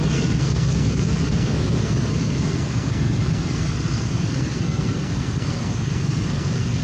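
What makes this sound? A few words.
vehicle engine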